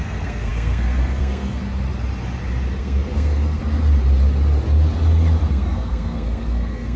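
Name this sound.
traffic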